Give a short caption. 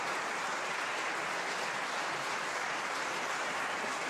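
Audience applauding.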